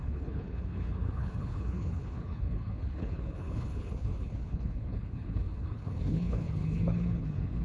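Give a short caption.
Low, steady car rumble heard from inside the cabin as the car drives slowly.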